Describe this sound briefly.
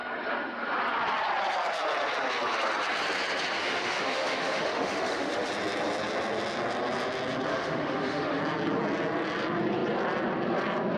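Eurofighter Typhoon's twin turbofan jet engines heard loud as the fighter passes low overhead.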